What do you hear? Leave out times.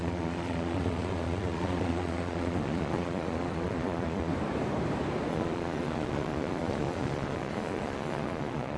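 Ocean waves and surf washing steadily at an inlet, with wind noise on the microphone.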